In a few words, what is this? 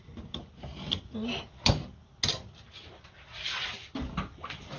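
pots and pans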